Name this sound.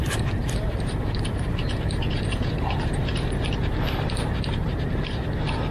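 clicking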